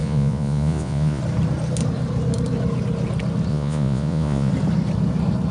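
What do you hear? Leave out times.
Boat engine running at a steady, unchanging pitch: an even low hum.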